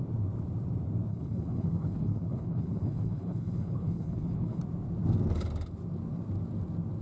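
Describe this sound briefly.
Steady low engine and tyre drone heard inside a moving car's cabin.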